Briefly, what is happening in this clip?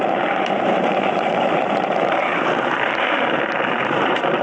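Skateboard wheels rolling on rough asphalt, a steady loud rolling noise with a few short clicks.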